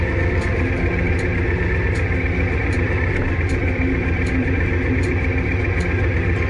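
Motorcycle engine running steadily at low road speed, heard from a camera on the bike, with a light click repeating about every three-quarters of a second.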